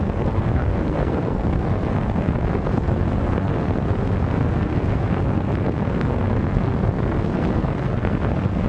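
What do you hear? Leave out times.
DJI Phantom 2 quadcopter's motors and propellers running, heard from the GoPro carried beneath it: a steady low hum over a rushing noise, with wind on the microphone.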